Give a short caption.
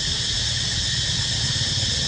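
Steady high-pitched chorus of insects, several even layers of buzzing, over a low steady hum.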